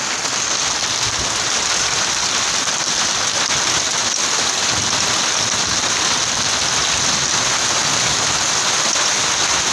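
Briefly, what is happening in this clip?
Rain falling steadily during a thunderstorm.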